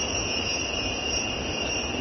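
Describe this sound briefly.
Steady, unbroken high-pitched buzzing of insects over an even background hiss.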